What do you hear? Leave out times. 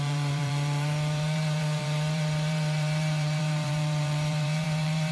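Chainsaw on a chainsaw mill, ripping a slab lengthwise through a log.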